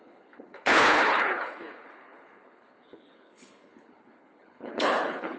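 Fireworks exploding: two loud bangs, one about a second in and another near the end, each echoing away over a second or so, with a few faint pops in between.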